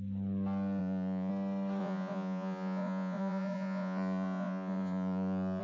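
Set of metal chime tubes tuned to the harmonic series in just intonation, struck one after another up the scale and left ringing: a dense chord of steady sustained tones. New notes enter about a second in and again about two seconds in.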